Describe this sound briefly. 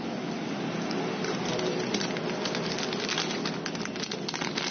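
Clear zip-lock plastic bag crinkling as a small toggle switch is handled and slipped back inside.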